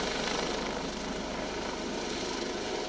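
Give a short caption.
Airbus H145M twin-turbine military helicopter's rotor and engines, heard over several cuts.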